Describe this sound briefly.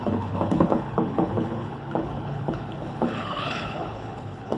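Irregular light clicks and knocks of plastic parts being handled and fitted as a treatment handpiece is taken up and connected to the machine.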